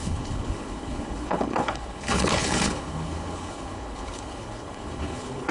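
Hands rummaging through potatoes and compost in a fabric grow sack: two sharp knocks about a second in, a short rustling scrape just after, and one more knock near the end.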